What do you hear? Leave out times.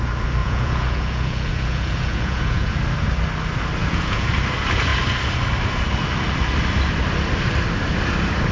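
Motorbike engine running on the move, with wind rumbling over the microphone.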